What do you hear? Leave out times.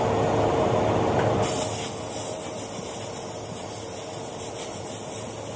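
Handheld angle grinder with an abrasive disc running against a truck tyre casing, buffing the rubber for retreading, with a steady whine.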